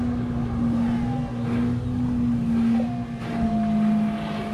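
An engine running steadily with a low, even hum that shifts slightly in pitch near the end.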